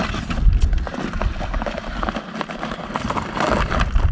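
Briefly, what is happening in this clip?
An RC rock crawler on stock rubber tyres clambers over rock, making irregular knocks and scrapes as its tyres and chassis bump against the stone. A low rumble runs underneath.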